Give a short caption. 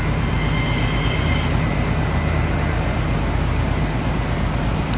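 NSW TrainLink D-set (New Intercity Fleet) double-deck electric train moving slowly alongside the platform, with a steady low hum and rumble.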